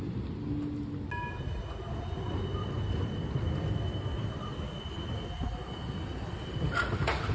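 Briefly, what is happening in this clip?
City trams running past on street track: a steady low rumble of wheels and motors.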